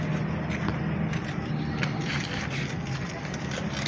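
A steel tyre bar clinking and knocking against a truck wheel's steel rim as the tyre is levered off by hand: a scatter of short metallic clicks, more of them in the second half, over a steady low hum.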